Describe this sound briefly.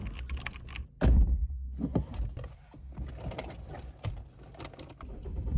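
Small clicks and rattles of someone settling into a car's driver's seat and handling the seat belt.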